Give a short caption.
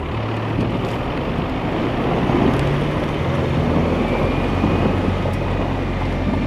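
Two-wheel-drive Mahindra Scorpio's engine running under throttle as its rear wheels spin in loose sand and spray it out behind; the SUV is stuck. The engine pitch steps up a few times as the throttle is pushed.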